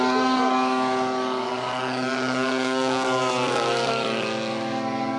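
DLE-30 single-cylinder two-stroke gasoline engines of radio-controlled Sbach aerobatic planes in flight: a steady buzzing engine note, with a second engine's note sliding up and down across it in the middle.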